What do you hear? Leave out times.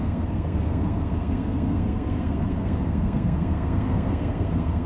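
Tyne and Wear Metrocar heard from inside the passenger saloon while running between stations: a steady, loud low rumble of the wheels and running gear, with a faint steady whine above it.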